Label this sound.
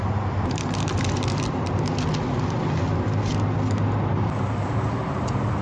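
plastic packaging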